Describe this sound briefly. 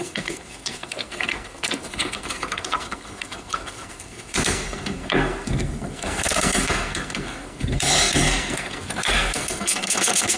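Ratchet wrench clicking rapidly as bolts on a steering knuckle are run in and tightened.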